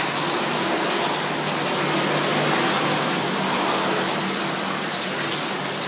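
Water running steadily, an even continuous hiss with no breaks.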